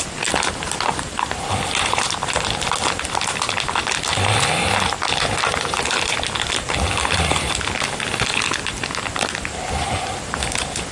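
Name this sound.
frying food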